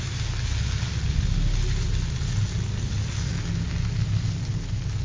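Masoor dal badis (steamed lentil dumplings) sizzling steadily as they shallow-fry in hot mustard oil in a pan.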